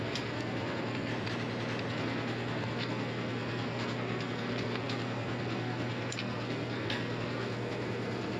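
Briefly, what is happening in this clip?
Frick sawmill running with a steady, even mechanical drone and hum while the saw is not cutting.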